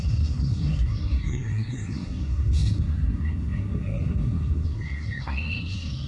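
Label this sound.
airplane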